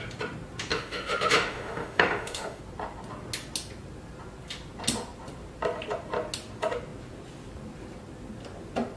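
Scattered clicks and light metal knocks of screws and a screwdriver against a desktop PC's steel case as the power supply is screwed back into place, with a quieter pause near the end.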